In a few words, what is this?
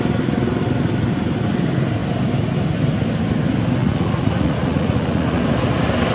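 engine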